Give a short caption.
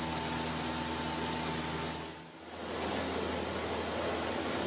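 Steady rushing noise of a large gas cooking burner running under a big pot, with a low steady hum under it.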